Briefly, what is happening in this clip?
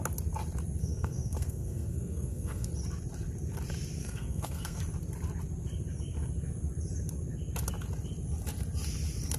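Small clicks and rustles of a nylon gill net and live fish being handled over a basin of water.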